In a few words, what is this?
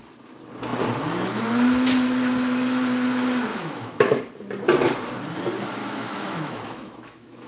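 blender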